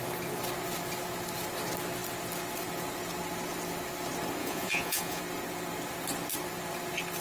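Gloved fingers unscrewing a threaded brass retaining ring from a binocular objective lens: faint rubbing and handling, then a few small sharp clicks, two close together about five seconds in, as the ring comes free. A faint steady hum sits underneath.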